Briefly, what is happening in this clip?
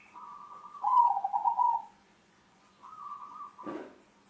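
Crossbred zebra dove (perkutut) singing.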